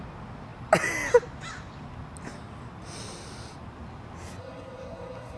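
A person's brief squawking vocal noise about half a second in, short and loud with a bending pitch, followed by faint breathy, rustling sounds over a steady outdoor hiss.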